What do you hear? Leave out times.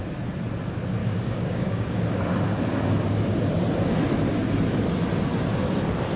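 Dash 8 turboprop airliner landing.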